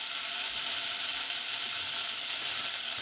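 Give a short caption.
Thin slices of pork sizzling steadily as they fry in a nonstick pot.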